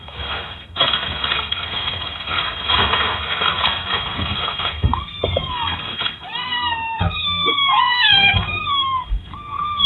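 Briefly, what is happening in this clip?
Young kittens mewing.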